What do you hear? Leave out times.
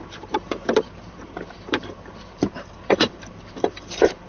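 Chef's knife slicing a red onion into rings on a wooden cutting board.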